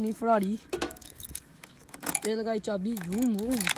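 A bunch of motorcycle keys jangling and clinking in a hand, in short bursts of sharp metallic clicks, with a person's voice over it.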